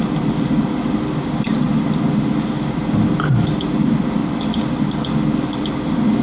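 Computer mouse clicking: a single click, then four quick double-clicks in the second half, with a soft low thump just before the first double-click. A steady low hum runs underneath.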